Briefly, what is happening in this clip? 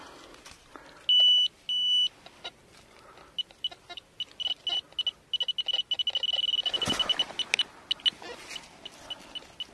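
Metal detector beeping.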